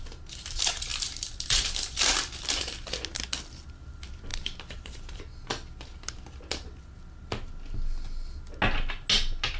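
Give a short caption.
Hockey card packs being torn open, their foil wrappers crinkling and tearing in several loud rustling stretches, among many small clicks and flicks from the cards being handled.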